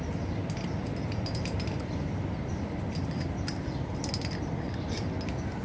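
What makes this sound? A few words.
outdoor ambience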